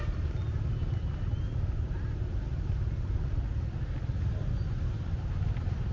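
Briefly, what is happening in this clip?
Steady low rumble of motor traffic on a road.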